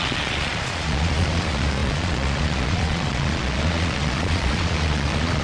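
Steady summer rain shower falling on wet paving and grass, a constant hiss that softens a little after about a second.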